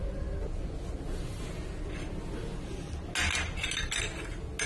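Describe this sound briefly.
Crockery clinking as a small side plate is set down beside a dinner plate.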